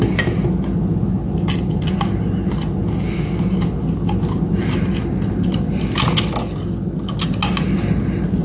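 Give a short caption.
Scattered small clicks and scrapes of a screwdriver turning the terminal screws on a plastic Wi-Fi wall switch as wires are fastened.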